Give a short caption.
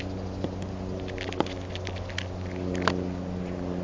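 A cat eating from a plastic tray.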